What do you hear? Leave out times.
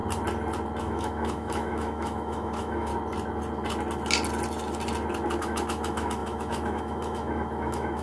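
Rolled paper slips rattling inside a clear plastic bottle shaken by hand, a fast, even run of light taps and clicks against the plastic.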